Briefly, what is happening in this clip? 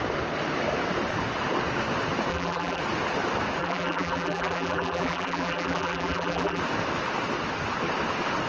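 Shallow mountain creek rushing steadily over rocks and riffles.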